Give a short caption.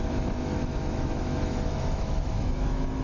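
Johnson 225 V6 two-stroke outboard motor running steadily at high speed under way, with wind on the microphone.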